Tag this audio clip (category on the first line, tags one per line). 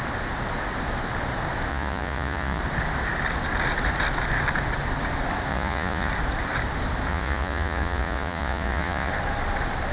Soundscapes > Nature
phenological-recording
natural-soundscape
sound-installation
raspberry-pi
artistic-intervention
alice-holt-forest
modified-soundscape
data-to-sound
weather-data
nature
soundscape
Dendrophone
field-recording